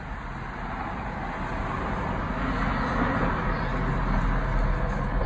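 Road traffic noise: a steady rush of passing vehicles that slowly grows louder.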